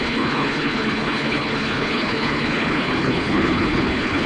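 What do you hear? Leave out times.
Syma X5C quadcopter's four small brushed motors and propellers whining steadily in flight, heard loud and close through the drone's own onboard camera. Several high tones waver slightly in pitch as the motor speeds shift.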